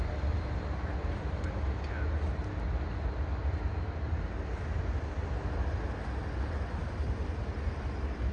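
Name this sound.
jet airliner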